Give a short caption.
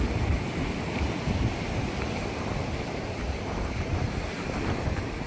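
Small surf breaking and washing up a sandy beach in a steady wash of sea noise, with wind buffeting the microphone in a low, fluttering rumble.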